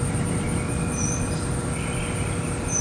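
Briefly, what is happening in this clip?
Outdoor backyard ambience: a steady high insect drone, like crickets.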